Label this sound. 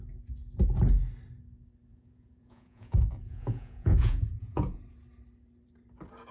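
valve spring compressor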